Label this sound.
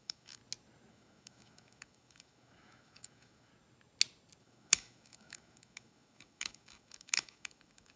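lock pick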